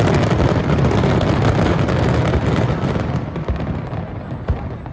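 Fireworks going off in a dense, continuous barrage of bangs and crackles, easing slightly in the second half, with one sharper bang near the end.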